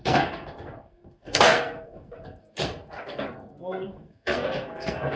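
Table football (foosball) play: four hard knocks about a second apart as the ball is shot and struck by the rod figures and slams against the table, the loudest about one and a half seconds in, one of them the goal being scored.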